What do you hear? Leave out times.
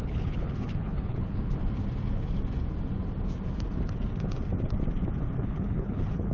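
A car driving along a road, heard from inside the cabin: a steady low rumble of road and engine noise, with wind buffeting the microphone.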